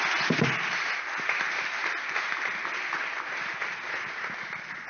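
Audience applauding, fading out near the end, with two brief thumps close together about half a second in.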